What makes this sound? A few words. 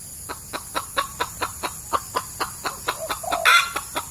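junglefowl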